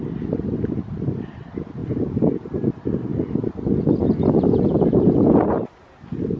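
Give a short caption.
Wind buffeting the microphone.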